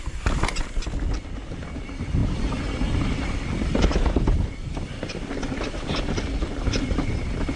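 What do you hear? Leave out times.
Mountain bike riding down a steep dirt and root trail. Tyres rumble over the ground while the chain and frame rattle and clack.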